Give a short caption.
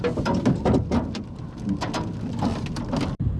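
Wind buffeting the microphone as a low rumble.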